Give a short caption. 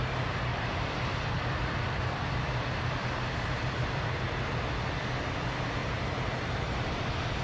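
Loram rail grinder train working along the track: a steady low drone of its diesel engines under a continuous rough hiss from the grinding stones on the rail, holding an even level throughout.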